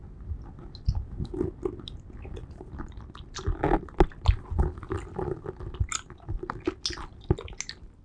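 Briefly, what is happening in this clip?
Close-miked chewing and biting of spider-shaped Trolli gummy candies: an irregular run of sharp, wet mouth clicks and smacks as the soft chewy gummy is worked between the teeth.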